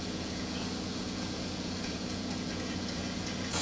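Engine idling with a steady, even hum. Near the end it gives way abruptly to a louder, hissier sound.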